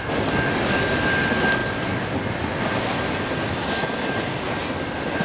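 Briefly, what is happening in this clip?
Double-stack container well cars of a freight train rolling past at speed: a steady loud rumble and clatter of steel wheels on rail. A thin, steady high-pitched whine runs through it, with a few brief sharper squeals now and then.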